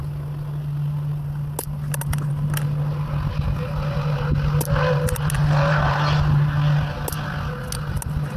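A steady low engine hum, with scattered light clicks and a sharper knock a little before the middle; the hum stops about six and a half seconds in.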